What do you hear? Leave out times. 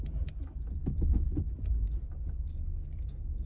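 Inside a car cabin: a steady low rumble of the car rolling slowly, with many short clicks and rattles as it eases over a large speed bump.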